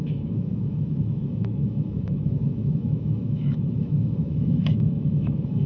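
A steady low machine rumble runs throughout, with a few light taps and knocks from hands and a wooden rammer working a sand-casting mould and its metal pattern plate.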